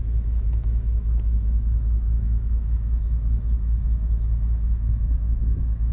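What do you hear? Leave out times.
A steady low rumble with a low hum running through it, like an engine idling nearby, and a few faint clicks on top.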